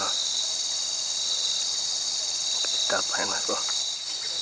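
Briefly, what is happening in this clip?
A steady, high-pitched chorus of insects shrilling without pause.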